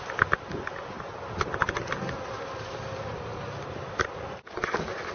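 Honeybees from a wild colony buzzing in flight around their entrance in the shed wall: a steady hum, with a few short ticks.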